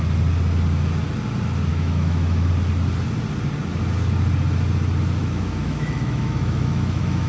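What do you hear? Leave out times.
Boat engine running steadily with a deep low rumble that swells and eases slightly, with wind and water noise over it.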